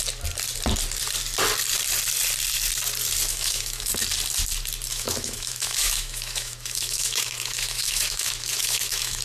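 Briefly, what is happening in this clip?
Foil trading-card pack wrappers crinkling and rustling as they are handled.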